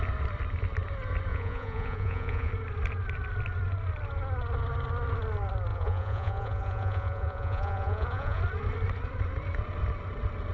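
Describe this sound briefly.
Electric dirt bike's motor whining as it is ridden.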